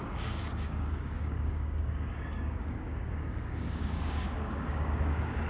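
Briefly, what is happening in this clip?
Steady low rumbling background noise, with a few faint clicks and short high squeaks scattered through it.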